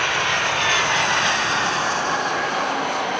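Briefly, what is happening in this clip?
Jet engine of the Boeing MQ-25 Stingray unmanned tanker whining as the aircraft moves along the runway.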